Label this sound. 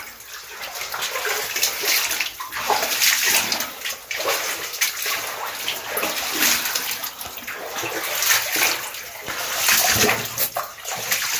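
footsteps in water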